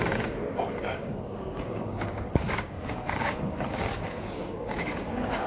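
Soft rustling and scraping of leather high-heeled boots working the pedals of an old fire truck's cab, with one sharp click about two and a half seconds in.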